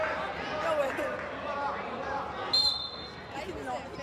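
Chatter of spectators in a gym, with one short, shrill referee's whistle blast nearly three seconds in.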